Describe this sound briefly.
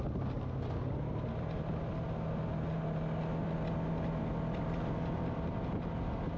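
Honda FourTrax Foreman ATV's single-cylinder engine running steadily while riding a dirt road.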